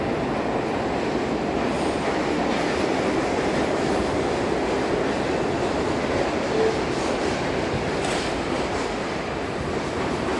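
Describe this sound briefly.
R142 subway train accelerating out of a station: steady rumble and rattle of steel wheels on rail.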